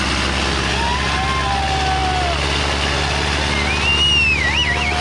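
Sonalika DI 750 III tractor's diesel engine running hard under heavy load, dragging two 16-disc harrows, with whistles and calls from onlookers over it; a rising, warbling whistle near the end.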